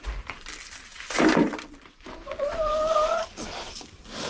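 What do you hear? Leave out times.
Plastic cat litter scoop scraping and sifting through Sweet PDZ granules on a wooden poop board.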